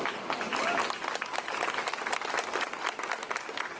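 A small crowd applauding, with separate hand claps heard through the applause.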